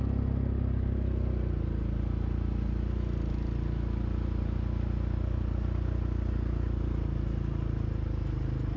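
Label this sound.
ATV engine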